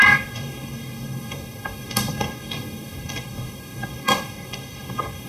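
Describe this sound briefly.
Two-tone German emergency horn (Martinshorn) played by the model ambulance's Beier USM-RC-2 sound module.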